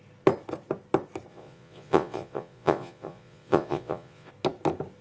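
A spoon knocking and clinking against an immersion blender's head and the mixing beaker: a quick, irregular run of sharp taps, beginning about half a second in.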